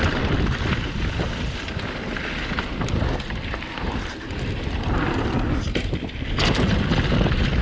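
Wind rushing over an action camera's microphone on a fast mountain-bike descent, with a steady rumble of tyres and frame on the dirt trail. There are a few sharp knocks, one about three seconds in and a louder one two-thirds of the way through.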